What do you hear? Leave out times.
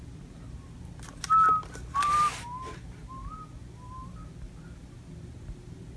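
A person whistling softly, a handful of short, slightly wavering notes in two phrases.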